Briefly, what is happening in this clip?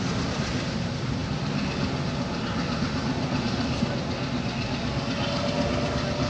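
Running noise of a diesel-hauled passenger train from inside a coach at an open window: a loud, steady rumble of wheels on rail with rushing air.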